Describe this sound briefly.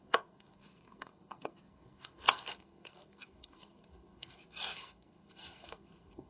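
Cardboard phone-box packaging being handled: scattered light taps, clicks and short scrapes as the inner insert and the cable sleeve are lifted and opened.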